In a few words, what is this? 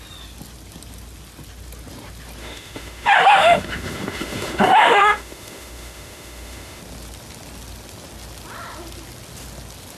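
dog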